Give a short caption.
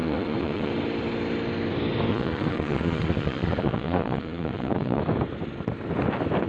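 A motorcycle engine running while riding in traffic, with heavy wind buffeting on the microphone.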